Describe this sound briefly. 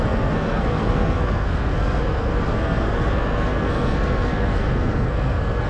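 A car driving along an asphalt road: steady engine and tyre noise with a deep rumble.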